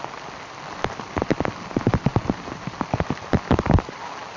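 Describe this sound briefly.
Heavy rain falling steadily on a flooded street.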